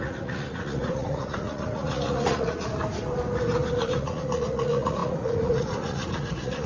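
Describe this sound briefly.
A toothbrush scrubbing teeth, a rough rubbing and scratching, with a wavering tone underneath.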